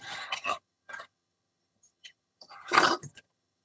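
Turning knob of a homemade paper-and-plastic candy dispenser working: irregular scraping and rattling of small hard candies, with a few short clicks and a louder rattle near the end as candy dispenses.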